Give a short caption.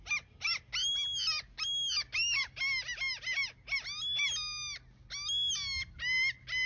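Common gulls calling loudly.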